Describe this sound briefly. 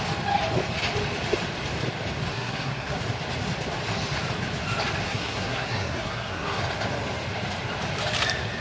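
Loaded coal train moving slowly at a distance: a steady low rumble of hopper wagons and the 82 class diesel locomotives working ahead, with a few wheel clicks and brief faint wheel squeals.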